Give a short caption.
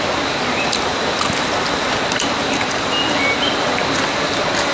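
Steady outdoor background hiss with a few sharp clicks.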